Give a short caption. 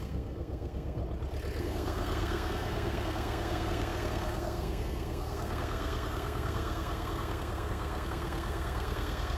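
Tractor engine running steadily as it pulls a potato planter across the field.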